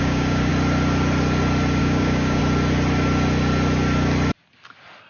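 Steady machine hum and fan noise from an EG4 Chargeverter battery charger working at about 95 amps, close to its 100-amp rating, with a thin steady whine. It cuts off suddenly about four and a half seconds in.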